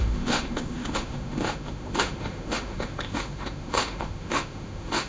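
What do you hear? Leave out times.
Close-miked chewing of a crunchy raw salad of iceberg lettuce and red cabbage: many sharp, irregular crunches and crackles, coming in denser runs between quieter stretches.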